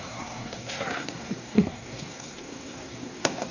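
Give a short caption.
Light handling noise of small objects on a tabletop: scattered soft clicks and taps.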